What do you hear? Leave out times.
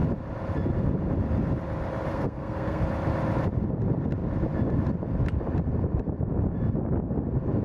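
Mercedes-Benz 2429 truck's diesel engine running steadily while it drives the hydraulics of the Schwing concrete pump boom as the boom unfolds.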